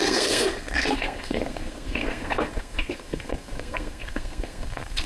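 Close-miked mouth sounds of eating: a wet bite as a sauce-covered mouthful goes in, then steady chewing with many short smacks and clicks.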